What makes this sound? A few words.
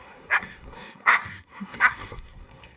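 dog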